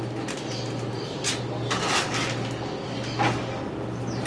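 Scattered short clatters and rustles of wood pieces and papers being moved around on a workbench, over a steady low hum.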